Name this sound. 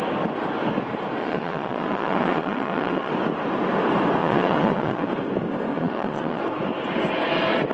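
jet engine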